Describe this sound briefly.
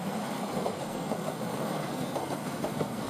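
EF64 electric locomotive running light past at close range.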